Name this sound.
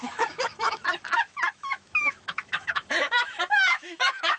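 human voice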